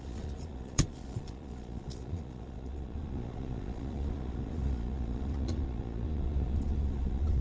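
Hyundai i20's 1.2-litre naturally aspirated petrol engine and tyres heard from inside the cabin as the car pulls away: a low rumble that grows gradually louder, with the engine itself barely heard. A sharp click sounds about half a second in.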